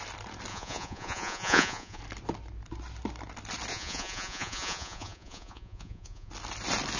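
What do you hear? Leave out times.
Thin clear plastic wrapping bag crinkling as it is handled and pulled off a wristwatch, in three spells with short pauses between.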